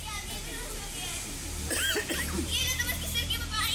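Children's voices on stage, with a short, loud, high-pitched vocal outburst about two seconds in, over a steady low hum.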